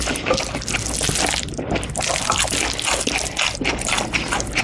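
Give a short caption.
Close-miked eating sounds: wet chewing and lip smacks over a mouthful of spicy mixed noodles.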